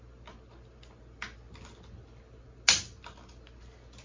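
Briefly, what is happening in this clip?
Sharp metal clicks and taps from hand tools on the scooter's handlebar stem bolts while they are loosened with an Allen key.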